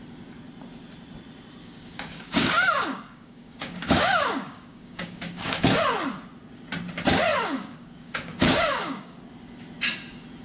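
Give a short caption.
Air impact wrench taking the lug nuts off the Lincoln Town Car's stock wheels.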